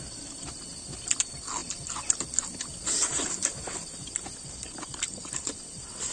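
Close-up sounds of eating with the hand: fingers mixing rice and pork on a banana leaf, then chewing with wet lip smacks, heard as scattered short clicks and squelches.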